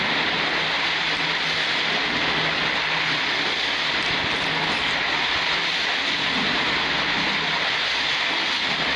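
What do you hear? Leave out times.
Underground cave stream running steadily, a constant hiss of rushing water.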